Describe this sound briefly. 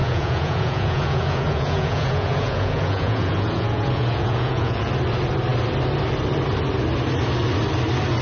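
A pack of dirt-track modified race cars racing around the oval, their engines making a loud, continuous drone with no let-up.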